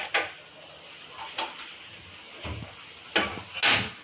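A steel ladle scraping and knocking in an aluminium pressure-cooker pot of thick curry, a few separate clinks, then a louder clank near the end as the pot is set onto the gas stove's burner grate.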